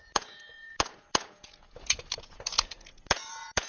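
Rapid pistol fire: about six loud shots, roughly half a second apart. Steel targets clang and ring after hits, most clearly near the end.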